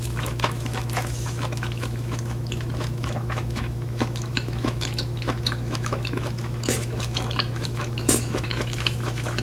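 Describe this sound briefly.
Close-miked eating: biting into and chewing smoked pork, with many short wet smacks and crunchy clicks and a few louder bites. A steady low hum runs underneath.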